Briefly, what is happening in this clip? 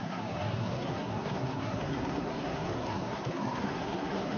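A drag-race car's engine idling loudly and steadily as the car rolls slowly past.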